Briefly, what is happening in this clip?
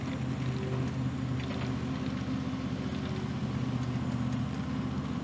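A small engine running steadily, a constant droning hum with faint clicks over it.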